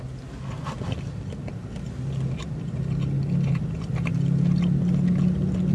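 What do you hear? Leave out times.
Close chewing of a mouthful of smoked brisket, with scattered small mouth clicks.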